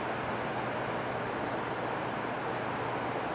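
Steady, even hiss of room noise with a faint low hum, unchanging throughout.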